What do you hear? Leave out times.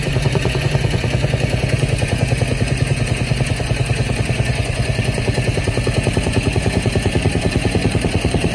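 An engine running steadily at idle with a fast, even pulse.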